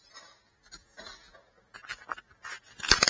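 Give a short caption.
Handling noise from hands picking up a small FPV drone right at its onboard camera's microphone.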